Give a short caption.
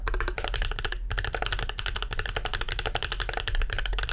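Fast, continuous two-handed typing on an LZ ergo custom mechanical keyboard with an aluminium plate in a sandwich mount, lubed Gateron Ink Box Pink linear switches and PBT keycaps: a dense run of keystrokes with a few brief pauses.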